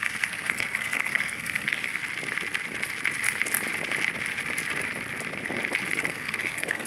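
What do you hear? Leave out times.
Wind rushing over a phone's microphone during a bicycle ride, with a steady high-pitched buzz underneath.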